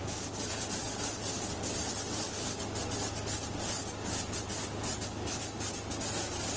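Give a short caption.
Dried-apricot sorting machine running.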